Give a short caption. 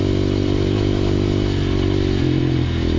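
Enduro dirt bike's engine running under way on a rocky trail, its pitch dipping and climbing again several times as the throttle changes.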